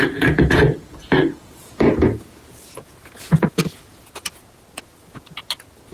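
LEGO plastic parts and a rubber-tyred LEGO wheel being handled and fitted together on a wooden tabletop: a few short bouts of rubbing and knocking, then scattered small plastic clicks from about three and a half seconds in.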